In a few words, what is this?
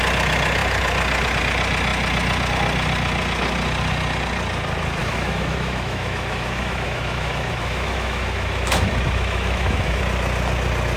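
tractor engine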